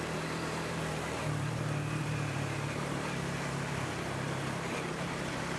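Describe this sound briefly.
Small motorcycle engine running steadily while riding through city traffic.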